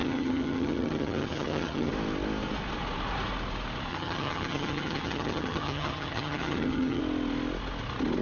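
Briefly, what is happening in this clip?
Off-road enduro motorcycle engine under way.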